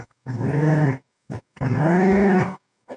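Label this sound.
dog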